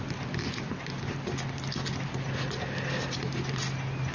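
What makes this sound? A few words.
clock parts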